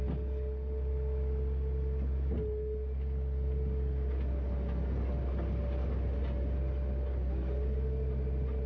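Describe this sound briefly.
Engine of a front-loader farm machine running steadily, heard loud from inside its cab as it drives, with a deep hum and a steady higher whine.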